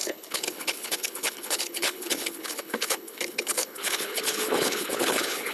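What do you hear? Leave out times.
Shovel blade scraping and crunching through gravel and soil, with a constant rattle of small stones clicking against each other and the blade.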